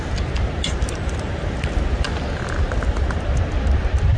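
Knife cutting a cooked steak on a plate: a few sharp clicks of the blade against the plate, spaced irregularly, over a faint low rumble.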